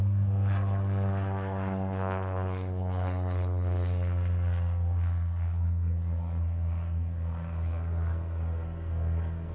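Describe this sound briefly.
SIAT 223 Flamingo's four-cylinder Lycoming piston engine and propeller at take-off power, the note falling in pitch as it passes and climbs away and fading.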